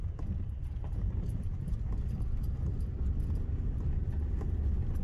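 A car driving over a rough, broken road whose old asphalt has been scraped off. It gives a steady low rumble with many irregular knocks and clatters from stones and bumps under the tyres.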